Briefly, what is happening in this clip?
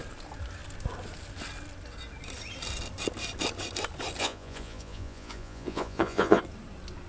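Knife and ingredients knocking on a wooden chopping block in several short bursts of quick taps, with handling of garlic, chili, lime leaves and lemongrass between them. A faint steady hum of insects sits underneath.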